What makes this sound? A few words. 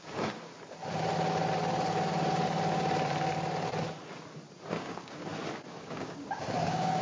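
sewing machine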